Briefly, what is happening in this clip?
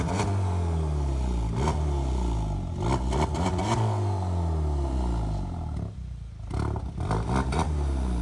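Volkswagen Tiguan 2.0-litre turbo petrol engine revved repeatedly while standing, each rev climbing and dropping back, heard through its stock exhaust with the resonator removed and the rear mufflers reworked for a deeper sound.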